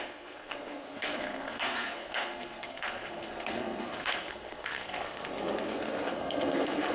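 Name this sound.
footsteps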